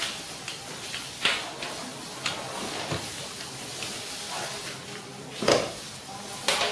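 Clicks and clatters of a plastic plate and crisp biscuits on a stainless-steel tabletop as a monkey paws through its food, about five knocks over a steady hiss. The loudest knock comes a little before the end.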